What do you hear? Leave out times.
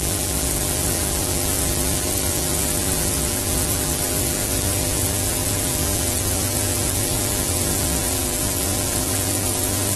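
Steady electrical hum with a ladder of overtones under a constant hiss, the background noise of an old tape transfer; no other sound stands out.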